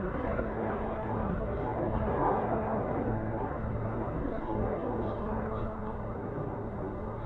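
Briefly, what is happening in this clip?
Boeing 767 airliner's jet engines on final approach, a steady rush that slowly fades as the plane moves away.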